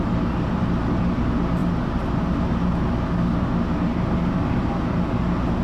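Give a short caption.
Steady interior running noise of an MBTA Red Line subway car moving at low speed: a constant hum from the traction equipment over wheel and track rumble. The train is crawling because of a switching problem on the line.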